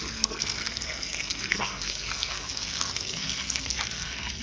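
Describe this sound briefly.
Water from a garden hose trickling and splashing against an elephant's trunk tip and onto dirt, with frequent small splashes, as the elephant drinks from the hose.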